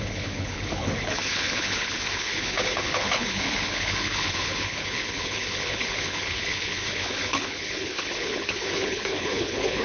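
Ground onion paste sizzling in hot oil in an aluminium pressure cooker, the hiss starting abruptly about a second in. A steel ladle stirring the pot clinks against it a few times.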